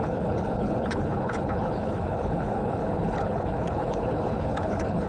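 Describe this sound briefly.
Steady roar of a burner flame on high heat under an aluminium mess tin bringing water to the boil, with scattered light clicks and scrapes of utensils against the tin.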